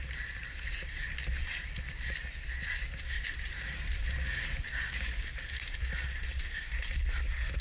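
Wind rumbling and buffeting on the microphone of a camera carried on a horse being ridden across a field, with scattered knocks and clicks from the horse's movement and tack.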